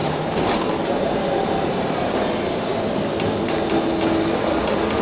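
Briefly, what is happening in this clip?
Inside a Wright Eclipse single-deck bus while it runs: a steady drone of engine and running gear, its pitch shifting slowly, with sharp rattles and knocks from the bodywork and fittings.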